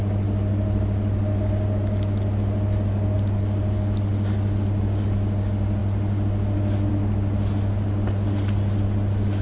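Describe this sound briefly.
Steady low hum inside a vehicle cabin, unchanging throughout, with a few faint ticks.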